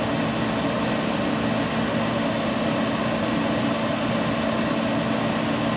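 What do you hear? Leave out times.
Steady machine hum with a constant low tone, like a small motor or fan running.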